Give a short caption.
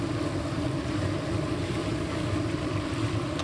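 Green chillies deep-frying in a large wok of hot oil, sizzling, over the steady roar of a gas burner.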